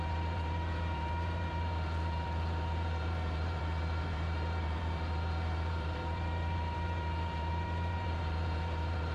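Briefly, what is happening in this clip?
Oliver 77 tractor engine running steadily under load while pulling a plow through the soil, a constant low drone with a steady pitch.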